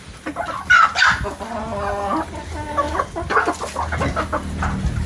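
A flock of chickens clucking as they feed, with two sharp loud calls about half a second in, followed by a longer drawn-out call and more short clucks.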